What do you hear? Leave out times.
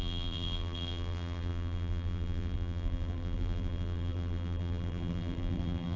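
Street traffic: a steady low engine rumble.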